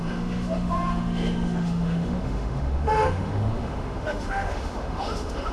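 Street noise: a vehicle horn holds one low steady note for about two seconds, then a short, higher toot sounds about two and a half seconds in, over a steady traffic rumble and scattered voices.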